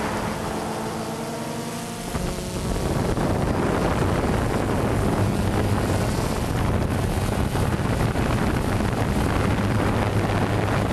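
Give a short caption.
Camera drone's electric motors and propellers humming steadily, heard from on board with wind buffeting the microphone.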